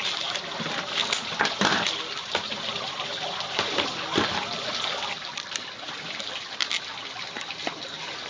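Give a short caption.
Water trickling and splashing steadily, with scattered short knocks and clatters.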